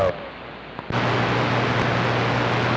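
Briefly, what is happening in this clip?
Open band static hissing from a CB radio receiver, with a steady low hum.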